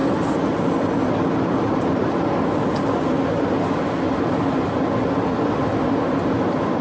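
Steady road and engine noise heard inside the cabin of a 2021 Toyota RAV4 driving along at a constant speed.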